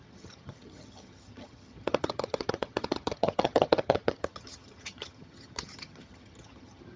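Fingers tapping and handling a paperboard Apple Watch box: a fast run of taps, about ten a second, starting about one and a half seconds in and lasting a couple of seconds, then lighter scattered clicks of the box being handled.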